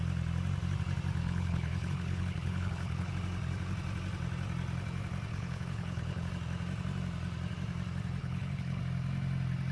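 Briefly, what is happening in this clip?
BMW S1000XR's inline-four engine idling steadily.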